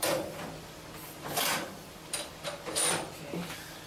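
Model T Ford's four-cylinder engine being turned over by the hand crank to prime it before starting: three short bursts about a second and a half apart with a few small clicks between. The engine does not fire.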